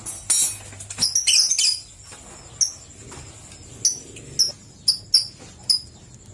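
A bird chirping in short, high calls, about eight of them at uneven intervals, over light clatter of metal engine parts being handled.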